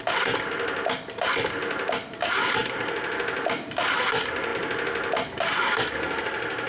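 Rotary dial of a Western Electric 302 telephone dialing out by pulses: digit after digit, each a quick run of evenly spaced clicks as the dial returns, with short pauses between digits while the dial is wound. Near the end a steady ringback tone comes over the line as the dialled number rings.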